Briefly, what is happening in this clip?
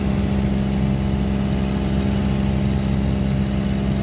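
Cessna 206 seaplane's piston engine and propeller droning steadily in cruise, heard inside the cabin.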